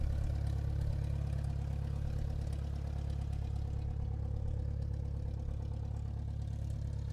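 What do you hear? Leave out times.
Airplane engine running steadily at low power as the aircraft taxis, a low pitched drone.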